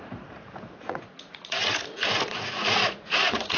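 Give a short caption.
Hard plastic boat dash panel and its metal mounting plate being handled and pressed into place on a wooden table: scattered knocks and clicks.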